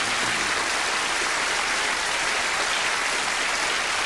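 Theatre audience applauding, steady and even throughout.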